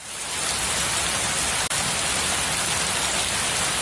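A steady, even hiss like rain. It fades in at the start and drops out for an instant near two seconds in.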